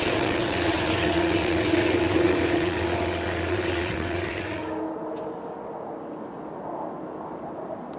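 Locomotive-hauled passenger train moving away: a steady engine drone with a humming tone, slowly fading. It cuts off suddenly about four and a half seconds in, leaving only faint distant rumble.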